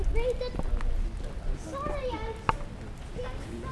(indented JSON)
{
  "title": "Onderdoorgang Coöperatiehof, Amsterdam, Nederland - Onderdoorgang/ Passage",
  "date": "2013-09-10 15:00:00",
  "description": "(description in English below)\nDe onderdoorgang naar dit hofje is de perfecte plek om, zeker als kind zijnde, je gil kwaliteiten eens goed in te zetten...\nThe passage to the courtyard is the perfect place, especially for children, to show of your screaming qualities...",
  "latitude": "52.35",
  "longitude": "4.90",
  "altitude": "6",
  "timezone": "Europe/Amsterdam"
}